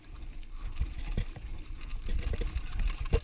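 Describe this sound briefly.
Mountain bike rolling downhill over a rocky gravel trail: tyres crunching over loose stones and the bike rattling and knocking over the bumps, with a steady low rumble.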